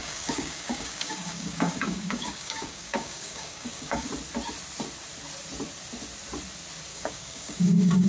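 Steel spoon stirring chopped onion and green peas frying in oil in a kadai: a steady sizzle under repeated sharp clicks and scrapes of the spoon against the pan, with a brief, louder low hum near the end.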